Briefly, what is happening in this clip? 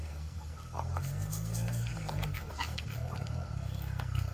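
Young macaques crunching and chewing green pea pods, with irregular sharp bites and smacks. A steady low rumble lies underneath.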